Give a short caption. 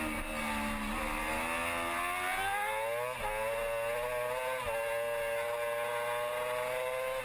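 Yamaha R6 600cc inline-four racing engine heard onboard, revving hard through the gears.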